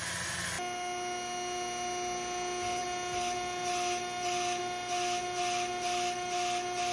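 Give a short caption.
A CNC cutting table cutting out a sheet-metal bracket: a steady hiss over a low hum.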